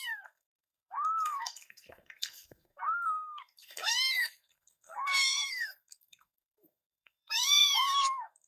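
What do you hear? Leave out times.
Hungry kittens meowing over and over.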